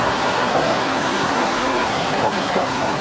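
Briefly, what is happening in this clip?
Tsunami water surging and churning through a bay: a loud, steady, unbroken rush of turbulent water.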